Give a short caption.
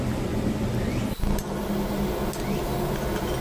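A metal fork clinking against a glass bowl a few times as a potato croquette is turned in egg white.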